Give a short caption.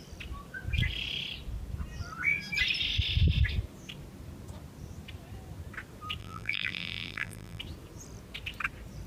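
Red fox kit giving repeated high-pitched chirping calls.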